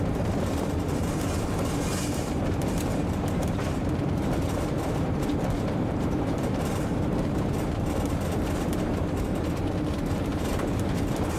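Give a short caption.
Motorhome driving, heard from inside the cab: a steady low drone of engine and tyres on the road, with scattered light clicks.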